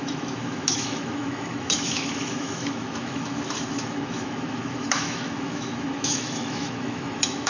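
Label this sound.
stirring pot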